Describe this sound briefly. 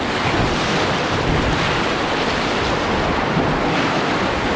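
Rushing whitewater of a Class III river rapid, with wind noise on the microphone.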